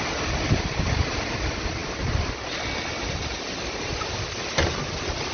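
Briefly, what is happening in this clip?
Strong storm wind rushing through trees, with gusts buffeting the microphone and a couple of sharp clicks.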